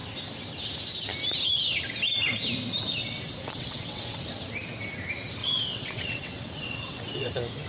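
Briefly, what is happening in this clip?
Wild birds chirping and calling over a quiet forest background.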